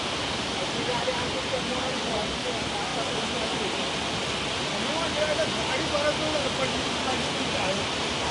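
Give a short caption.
Torrential monsoon rain and fast-flowing floodwater rushing across a road: a steady, loud rush of water.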